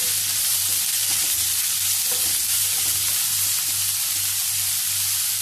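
Chopped onions sizzling in hot coconut oil in a nonstick pan as they are stirred with a wooden spatula: a steady frying hiss.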